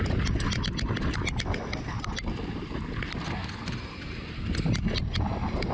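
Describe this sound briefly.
Mountain bike riding fast over a dirt trail: wind buffeting the microphone and tyres rolling over packed dirt, with frequent sharp rattles and clicks from the bike over bumps.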